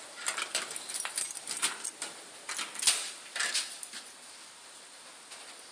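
Keys jangling in a hand: a run of quick metallic rattles and clicks for about four seconds, loudest about two and a half seconds in, then it goes quiet.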